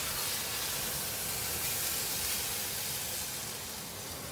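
Steak frying in a hot cast iron pan: a steady, loud sizzle that eases slightly toward the end.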